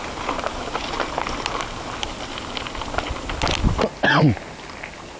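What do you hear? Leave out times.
Mountain bike clattering and rattling over a rough dirt trail.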